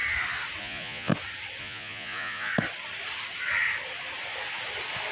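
Large knife chopping into a giant grouper on a wooden board: two sharp chops about a second and a half apart.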